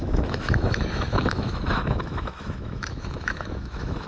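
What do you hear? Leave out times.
Mountain bike riding over a rough dirt trail: tyre rumble and a constant run of rattling knocks from the bike over the ground, with wind buffeting the camera microphone.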